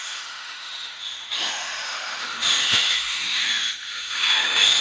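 Handheld electric cutter machine (circular saw) cutting a shallow groove along the edge of a plywood panel: a high-pitched motor whine and cutting noise that swells and eases as the blade is pushed along, loudest in two stretches in the second half. The groove is for fitting a G-section profile handle strip.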